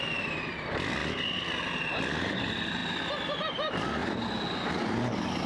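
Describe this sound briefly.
Scania 143M V8 diesel truck engine running steadily through a straight-piped (open) exhaust with three stainless tips: a loud, even, deep rumble.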